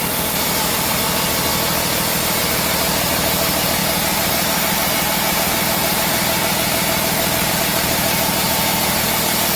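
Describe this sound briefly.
2008 Cummins ISB 6.7L inline-six turbo diesel idling steadily on a test stand.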